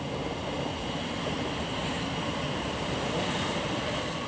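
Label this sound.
train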